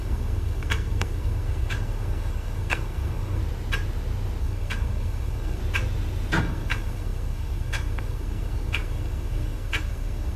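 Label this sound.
clock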